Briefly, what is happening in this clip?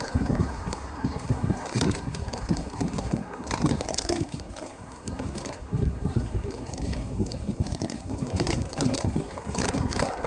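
Wind buffeting the microphone of a camera riding on a moving bicycle, an uneven low rumble with scattered knocks and rattles.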